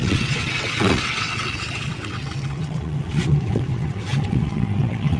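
Wind rumbling on the microphone over open water from a boat, with a couple of sharp clicks in the second half.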